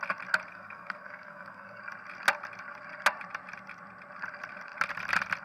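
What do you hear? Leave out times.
A bicycle riding along a paved path, heard through a camera mounted on its handlebars.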